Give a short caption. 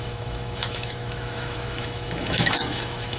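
Light clicks and taps of small metal parts being handled against a Carter AFB carburetor's aluminium body.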